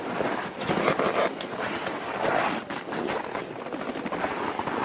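Wind buffeting the microphone, mixed with the rustle of a down suit brushing against it, with a few short crackles about three seconds in.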